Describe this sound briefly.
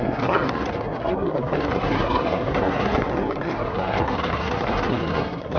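Wind buffeting the microphone over open water, a steady rough rushing with gusty spikes.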